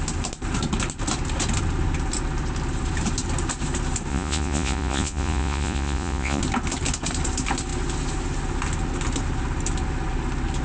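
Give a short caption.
Fishing boat's engine running steadily, with scattered sharp clicks and taps over it.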